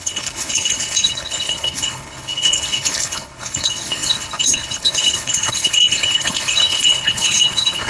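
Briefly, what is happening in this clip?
Small bells on hunting dogs' collars jingling on and off as beagles work through scrub.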